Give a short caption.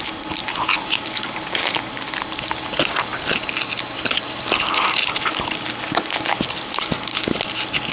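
Shetland Sheepdog puppy gnawing a large rawhide chew: irregular crunching and clicking of teeth on the stiff hide, with no steady rhythm.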